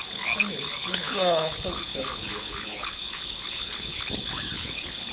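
Nature-soundtrack ambience: a steady chorus of croaking animal calls, with a high steady tone running under it.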